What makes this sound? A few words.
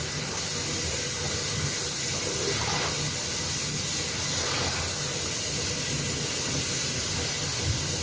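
tap water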